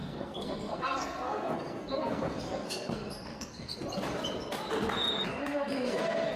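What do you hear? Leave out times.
Basketball game sound in an echoing gym.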